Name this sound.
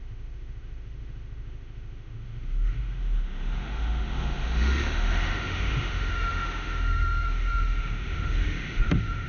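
UTV engine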